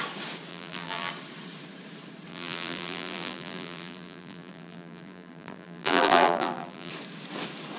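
Dry leaves and debris rustling and crackling as they are pushed by hand into a plastic bag, with the bag crinkling, in uneven bursts; the loudest rustle comes about five and a half seconds in.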